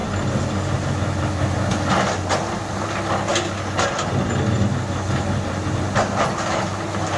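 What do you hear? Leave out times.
Komatsu PC200 hydraulic excavator's diesel engine running steadily under load, with repeated scraping, knocking and clattering as the bucket tears up and moves broken chunks of old asphalt.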